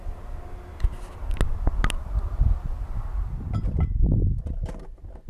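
Handling of camping cook gear: two sharp clicks, then thumps and rustling, then light clinks and rustles as a mesh stove bag and cook kit are unpacked on rocky ground.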